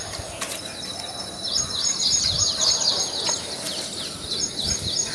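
A bird chirping faintly in quick runs of short, high, descending notes, with a few soft low thumps, the loudest near the end.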